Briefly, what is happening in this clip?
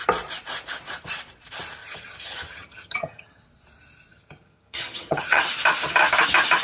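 Half a lemon scrubbing coarse kosher salt around the inside of a cast iron skillet: a gritty, scraping rub in quick strokes that scours the pan's worn surface.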